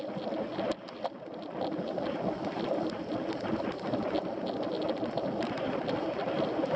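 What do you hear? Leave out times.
A cyclocross bike ridden at race pace over a rough course: continuous rolling tyre noise and rattling from the bike, with many small knocks.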